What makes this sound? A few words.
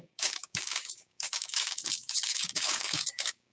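card pack wrapper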